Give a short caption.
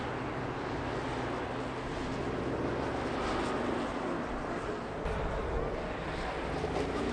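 Ford Mustangs and other muscle cars driving past on a race circuit, their engines running one after another, with the engine pitch sliding up and down as each car goes by.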